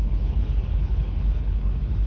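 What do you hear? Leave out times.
Steady low rumble of a car's engine and tyres on a wet road, heard from inside the cabin while driving.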